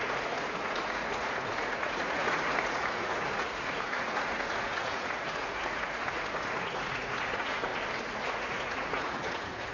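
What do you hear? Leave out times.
An audience applauding, a dense, steady clatter of many hands clapping that holds at an even level.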